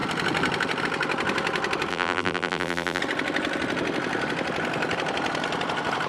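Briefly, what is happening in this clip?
Single-cylinder diesel engines of two-wheel walking tractors, Kubota ZT120 type, running steadily under load as they haul trailers of rice sacks through deep mud.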